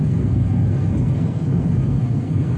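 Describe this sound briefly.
Steady low drone of an ATR 72-500's twin turboprop engines and propellers heard from inside the passenger cabin in flight, with a faint steady high whine above it.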